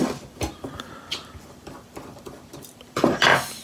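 Small metallic clicks and ticks of a screwdriver and loose screws against a 3.5-inch hard drive's circuit board, then a louder scraping clatter about three seconds in.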